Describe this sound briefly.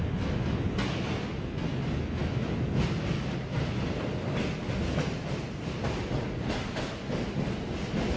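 New York City subway train running, its wheels clicking over rail joints.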